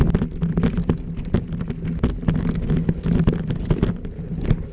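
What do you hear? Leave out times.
Mountain bike ridden fast down rough, rocky singletrack: continuous irregular rattling and knocking of the bike and tyres over rocks and roots.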